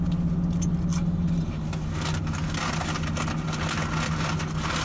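Steady low hum of a parked car's idling engine heard inside the cabin, its pitch stepping down slightly about one and a half seconds in, with scattered light clicks and rustles.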